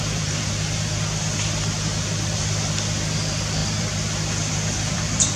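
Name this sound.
animal call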